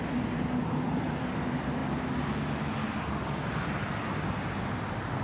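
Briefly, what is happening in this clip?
U6 metro train crossing a steel truss bridge overhead.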